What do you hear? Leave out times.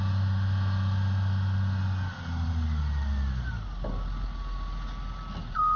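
Cat 950H wheel loader's diesel engine revving up and down as it pushes and lifts snow.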